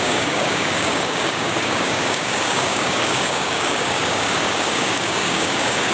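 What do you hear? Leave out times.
Mountain stream rushing and splashing over rocks in a steady rush of water.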